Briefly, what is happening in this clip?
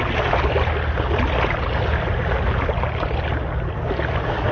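Shallow seawater sloshing and splashing softly and unevenly as someone wades and gropes with his hands through water and mud among mangrove roots.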